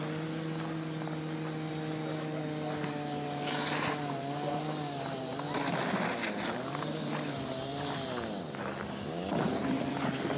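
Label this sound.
snowboard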